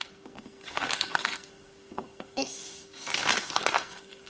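Clear plastic food bag crinkling as breaded nuggets are pulled out of it by hand, in two main bursts with small taps in between, over a faint steady hum.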